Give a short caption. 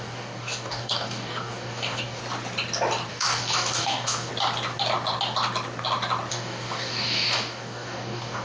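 Computer keyboard and mouse being worked in irregular clusters of light clicks and taps, over a steady low hum.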